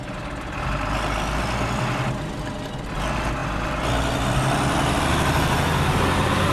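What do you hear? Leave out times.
Case CS 150 tractor's diesel engine running under load, heard from inside the cab, its note shifting up and down in level. Several short hisses and a faint high whistle that rises and falls come through over the engine.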